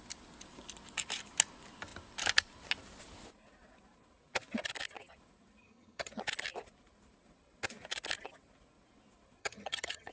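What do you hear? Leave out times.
Sharp clicks and knocks from working a Gamo Arrow .22 PCP air rifle during a full-to-empty shot string.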